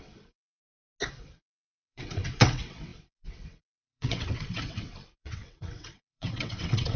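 Computer keyboard typing and mouse clicks, in short spells of clatter with a few sharper clicks, broken by dead silence in between.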